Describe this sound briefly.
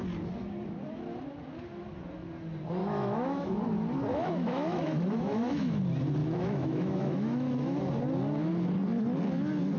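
Several autocross buggies racing on dirt, their engines revving up and down through the gears over one another.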